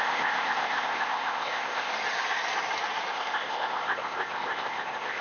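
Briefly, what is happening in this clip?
MTH Rail King Pennsylvania Railroad B-6 0-6-0 switcher model steam locomotive running around the track, its Proto-Sound 2.0 sound system playing a steady, rapid steam chuff over the noise of the wheels rolling on the metal rails.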